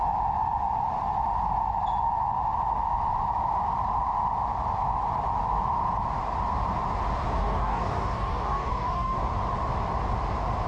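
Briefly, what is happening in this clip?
Singapore MRT train running between stations, heard from inside the carriage: a steady rumble of wheels on rail with a constant mid-pitched drone over it.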